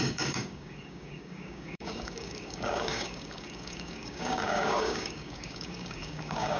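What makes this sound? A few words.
spoon and pan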